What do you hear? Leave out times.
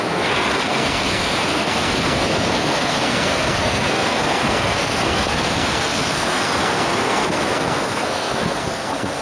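Sea surf: small waves breaking and foaming through the shallows, a steady rushing wash of water that swells a little now and then.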